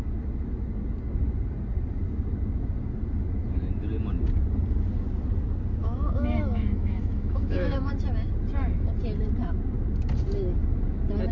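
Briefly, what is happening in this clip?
Steady low rumble of a car's engine and tyres heard from inside the cabin while driving.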